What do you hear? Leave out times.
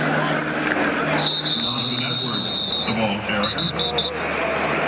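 Stadium crowd noise with a shrill whistle.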